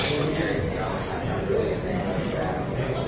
Central LA, Los Angeles, Kalifornien, USA - canter's deli
canter's deli, late lunch time. customers, cutlery and dishes..
22 January, 14:00